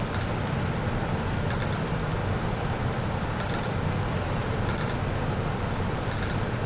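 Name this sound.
computer mouse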